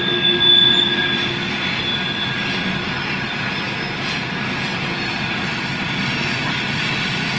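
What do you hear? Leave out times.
Loaded grain covered hopper cars rolling past, their wheels squealing in steady high-pitched tones that come and go over a continuous rumble.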